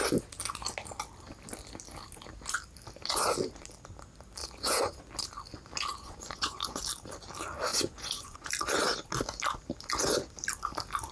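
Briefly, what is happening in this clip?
Close-miked eating by hand: chewing and crunching of rice and fish curry, with sticky clicks and smacks from the mouth and fingers.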